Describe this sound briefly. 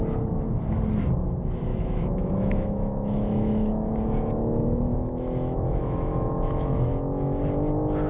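BMW M4's twin-turbo straight-six engine heard from inside the cabin under hard acceleration on a race track.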